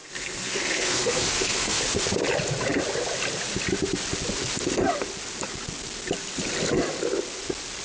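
Underwater sound picked up by a speargun-mounted camera: a steady hiss of moving water with irregular knocks and clicks, louder knocks about halfway through and again near the end.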